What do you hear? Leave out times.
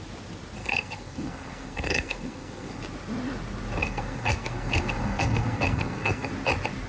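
Scissors snipping through a zippered mesh bag, a series of faint, crisp cuts. A few scattered snips come first.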